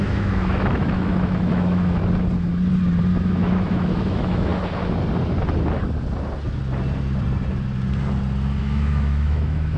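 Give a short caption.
Jeep Wrangler TJ's engine running steadily as the Jeep drives along a dirt track, with tyre and road noise over it.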